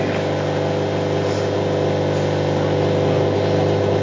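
A steady low mechanical hum, like a running motor, with many even overtones that do not change in pitch or level.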